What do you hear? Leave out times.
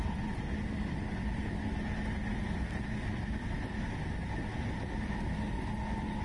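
JR West 221 series electric train running at speed, heard from inside the car.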